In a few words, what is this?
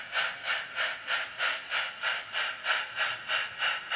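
model locomotive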